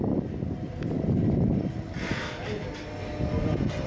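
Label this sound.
wind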